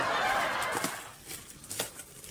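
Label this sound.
machete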